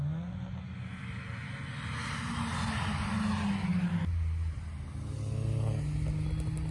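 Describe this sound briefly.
Cars at speed on a race circuit passing one after another, engines revving hard and shifting gear, each engine note rising and falling as the car goes by.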